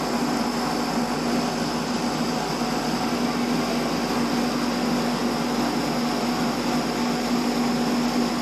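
Commercial salad and vegetable washer running steadily: a constant motor hum with a high whine over rushing, churning wash water.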